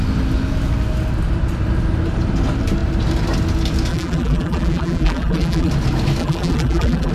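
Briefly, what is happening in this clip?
Komatsu PC220LC track excavator's diesel engine running steadily under load with a steady whine over its rumble, and a few sharp clanks.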